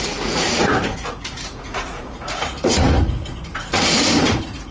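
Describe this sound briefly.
Curtains being pulled open along their rail in several separate surges of sliding, rustling fabric.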